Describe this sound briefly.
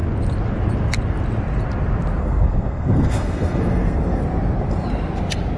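Strong wind buffeting the microphone, a steady low rumble, with a few faint clicks.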